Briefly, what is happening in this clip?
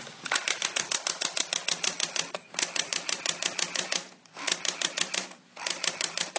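Clear-bodied electric airsoft rifle firing on full auto in several bursts.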